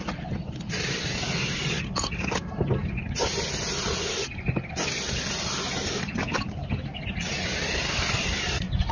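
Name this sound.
spray can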